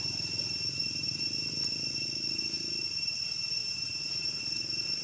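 Steady, unbroken high-pitched insect drone over a low rumble.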